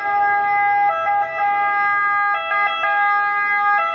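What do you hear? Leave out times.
Ambulance siren sounding, its pitch switching back and forth and growing louder as the ambulance approaches.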